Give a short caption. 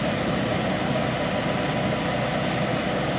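Steady running of farm machinery engines and a seed tender's conveyor while wheat seed pours into the air drill cart's hopper.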